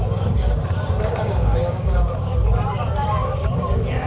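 Voices of several people at once, talking or praying, over a steady low rumble.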